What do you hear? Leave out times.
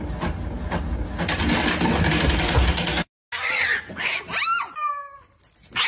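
An inkjet printer runs with evenly spaced clicks.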